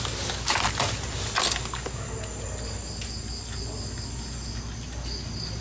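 A few sharp knocks in the first two seconds, then a night insect trilling in a high, evenly pulsing chirp from about three seconds in, breaking off briefly before one last short run.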